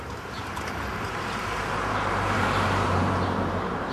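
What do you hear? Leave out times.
A vehicle passing by.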